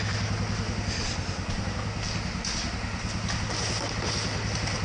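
ATV engine running at low speed, a steady low putter that eases slightly right at the start, with a few light knocks near the middle.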